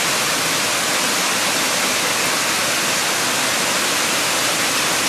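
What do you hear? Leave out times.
Garlic olive oil of a seafood ajillo (shrimp, squid, scallops) bubbling and sizzling in a cast-iron skillet over charcoal: a steady, even hiss.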